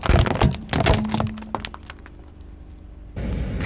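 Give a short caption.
A car tyre rolling over and crushing brittle plastic toys (sunglasses frames, a toy bus).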